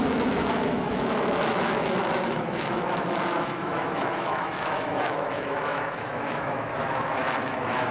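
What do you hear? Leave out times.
Loud jet noise of a Mitsubishi F-2 fighter's single F110 turbofan engine as the jet flies overhead. The pitch sweeps and shifts as it passes.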